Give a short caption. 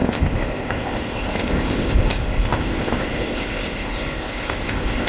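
Mountain bike rolling down a dirt single-track trail: steady tyre rumble over the ground, with the bike rattling and clicking over rough spots.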